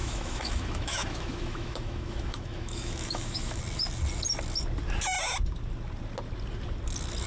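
Steady rush of wind and water around a moving sailboat as a heavy rod and reel are worked to bring in a hooked fish. There are scattered sharp clicks, a run of short high squeaks about halfway through, and a brief squeal a little later.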